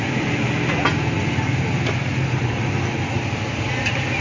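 Steady street traffic noise with a low hum, with a light click about a second in and another about two seconds in.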